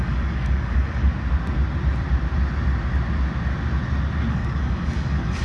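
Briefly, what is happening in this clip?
Norfolk Southern diesel locomotives rumbling past at low speed, with a steady deep engine drone.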